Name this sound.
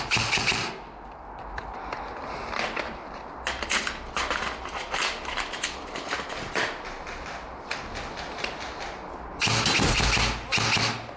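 airsoft gun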